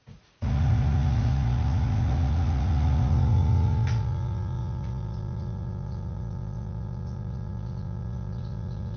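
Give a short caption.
The DeLonghi La Specialista Arte's vibratory pump pulling an espresso shot.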